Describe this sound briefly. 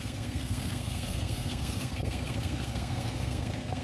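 A steady, engine-like low hum runs throughout.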